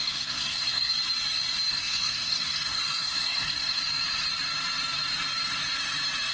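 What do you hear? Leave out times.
Steam locomotive 01 1066 giving off a loud, steady hiss of escaping steam with a high ringing tone in it, no exhaust beats.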